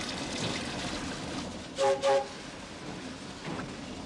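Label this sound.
steam locomotive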